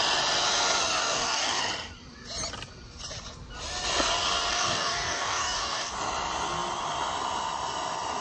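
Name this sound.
model tractor motor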